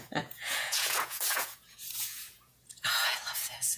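A woman laughing softly and breathily in short bursts, with breathing between them.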